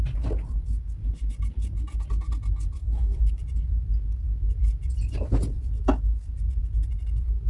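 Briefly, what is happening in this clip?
Paintbrush stroking sealer onto a pine board: a run of quick, scratchy bristle strokes on the wood with an occasional light knock, over a low steady hum.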